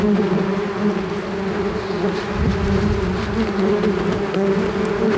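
Many yellow jackets buzzing in a steady, low drone around their underground nest as it is dug up: an agitated swarm defending the nest. A few faint ticks and scrapes are heard under the buzz.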